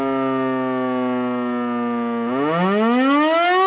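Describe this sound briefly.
E57 electromechanical siren sounding the German fire-alarm signal. Its pitch first falls as the rotor winds down.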